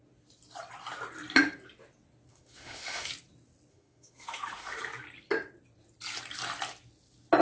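Wire whisk stirring a wet semolina and flour batter in a glass bowl, in four separate sloshing bursts with pauses between, and a sharp click of the whisk against the glass twice.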